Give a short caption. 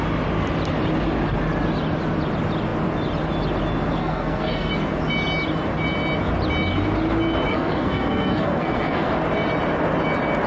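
Jet airliner engines running at a distance.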